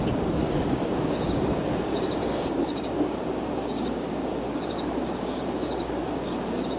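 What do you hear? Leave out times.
Outdoor meadow ambience.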